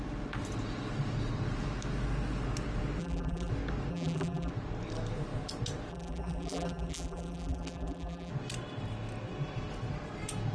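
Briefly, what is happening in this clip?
Scattered sharp clicks and taps of small metal tools and iPhone 4 parts being handled during a battery replacement.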